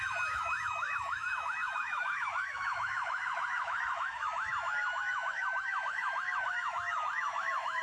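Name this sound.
siren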